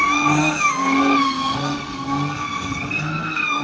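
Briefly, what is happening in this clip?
Nissan 370Z's 3.7-litre V6 revving up and down hard while the car drifts, with tyres skidding and squealing as it slides.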